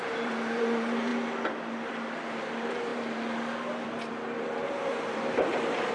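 Diesel engines of Caterpillar hydraulic crawler excavators running steadily while digging sand, with a sharp knock about five and a half seconds in.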